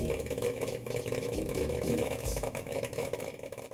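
Kettle popcorn machine running: a steady motor hum with a scatter of small ticks, fading out near the end.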